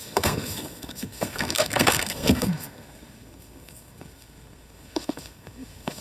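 Handling noise as a small vinyl mini figure is fetched: a couple of seconds of rustling and sharp clicks, then a pause, then a few light taps as it is set down.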